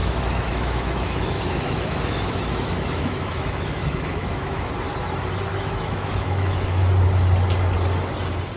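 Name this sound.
vehicle engine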